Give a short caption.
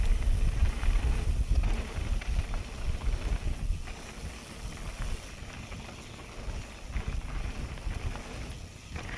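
Mountain bike rolling fast over loose gravel: tyres crunching and the bike rattling, with wind buffeting the microphone.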